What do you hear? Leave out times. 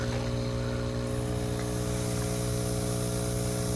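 Aquarium air pump, converted to a vacuum pump, running with a steady hum and buzz at mains frequency, with a few faint light ticks.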